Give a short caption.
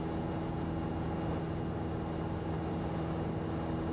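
Light aircraft's engine and propeller droning steadily, heard from inside the cockpit in cruise flight.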